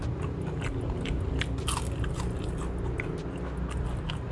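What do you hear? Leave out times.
Close-up mukbang eating: a person biting and chewing fried chicken and fried catfish with rice, eaten by hand, with many small clicks throughout.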